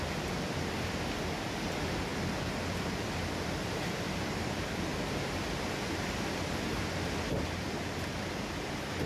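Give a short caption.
A tall waterfall plunging onto rocks and into a fast river: a steady, deep rush of falling water.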